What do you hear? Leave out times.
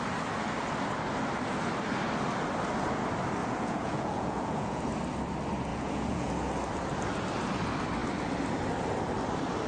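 Jet aircraft engine noise.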